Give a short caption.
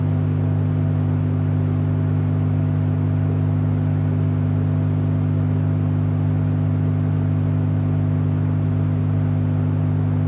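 Steady low electrical hum made of several unchanging tones over a faint hiss, with no change in level.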